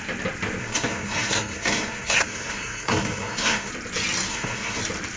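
Steel spoon scraping and clinking against a stainless steel karahi while stirring a thick mixture frying in ghee, with several sharp clinks, the loudest about three seconds in.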